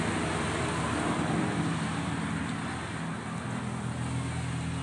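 A steady low engine hum under a rushing background noise, easing off slightly near the end.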